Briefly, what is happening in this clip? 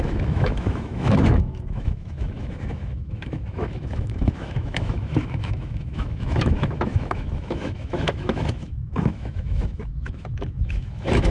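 Irregular knocks, clicks and scraping of a car battery and its felt insulation cover being handled and settled into the battery tray under the hood.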